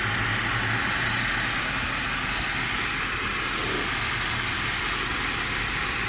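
Steady hum and hiss of a car idling, heard from inside the cabin.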